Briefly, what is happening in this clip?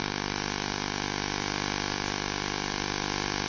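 Steady static hiss with a faint electrical buzz, unchanging throughout: the noise of the FPV video link's audio channel rather than the plane's motor.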